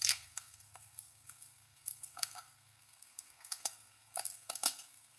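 Papery skin of a garlic clove crackling and tearing as it is rubbed and peeled between the fingers, in short scattered bursts of faint crinkly clicks.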